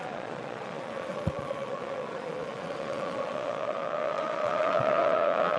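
Football stadium crowd noise, with supporters singing a sustained chant that swells louder near the end. A single dull thud about one and a half seconds in.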